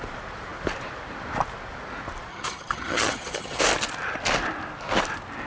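Footsteps crunching over loose pebbles on a shingle beach. A few faint clicks in the first half give way to steady crunching steps about every two-thirds of a second.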